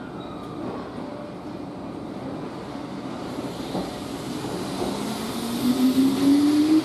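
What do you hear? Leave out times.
Keihan 8000 series electric train pulling out of the station.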